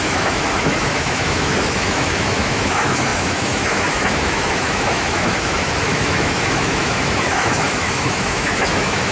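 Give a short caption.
Wrap-around case packer and its can infeed conveyor running: a steady, loud rush of machine noise that does not let up, with faint clicks scattered through it.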